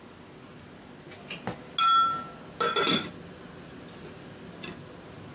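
Glass lid of a RoadPro RPSL-350 slow cooker being set onto the pot: one loud ringing clink, then a brief rattle of knocks about a second later as the lid settles.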